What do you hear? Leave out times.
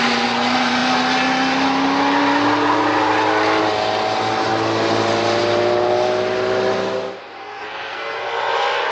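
American V8 muscle and sports cars (Chevrolet Corvette C6, Ford Mustang, Chevrolet Camaro) accelerating hard on track, engines revving up through the gears in three separate passes.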